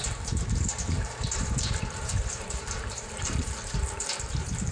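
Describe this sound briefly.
Old engine coolant gushing and splashing from a disconnected radiator hose into a metal drain pan, as a scooter's cooling system is drained for a coolant change.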